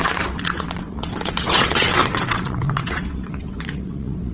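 Sealed plastic bag of marinating chicken crinkling faintly as it is handled, in scattered crackles over the first few seconds.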